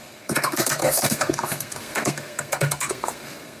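Typing on a computer keyboard: a quick, uneven run of key clicks that starts about half a second in and stops shortly before the end.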